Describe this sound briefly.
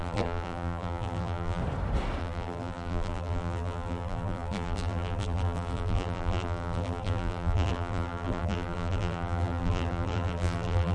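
Diesel train running past.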